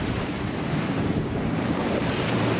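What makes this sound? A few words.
wind and waves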